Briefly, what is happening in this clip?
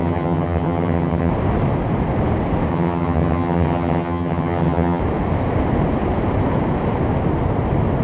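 Steady, loud wind noise buffeting a GoPro's microphone in paraglider flight, an even rush with no breaks.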